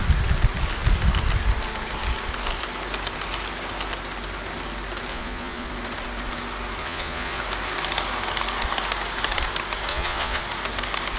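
HO-scale model train wheels rolling over sectional track: a low rumble with rail-joint clicks that fades about one and a half seconds in as the train moves off, then a faint rattle of wheels on track that grows over the last few seconds as the next model train approaches.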